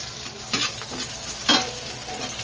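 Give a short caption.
Onions and garlic sizzling in hot oil in a wok, with a long metal ladle scraping and clinking against the pan again and again as they are stirred.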